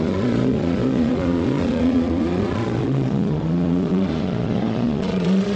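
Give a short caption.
Off-road vehicle engine revving up and down again and again.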